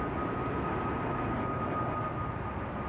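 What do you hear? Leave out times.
Boeing 747 freighter's four jet engines on landing approach.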